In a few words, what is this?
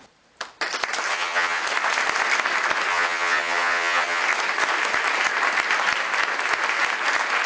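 applause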